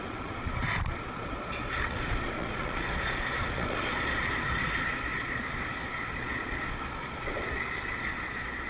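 Spinning fishing reel being handled: a sharp click about half a second in and a softer one a second later, then a faint steady whir as the reel is wound in.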